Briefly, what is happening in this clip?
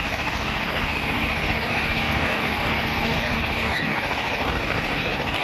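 Diesel tractor engines running steadily while pulling trailers loaded with earth through deep mud.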